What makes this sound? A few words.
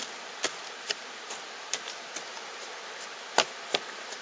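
woodworking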